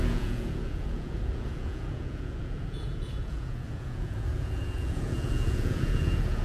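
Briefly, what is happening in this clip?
City street traffic.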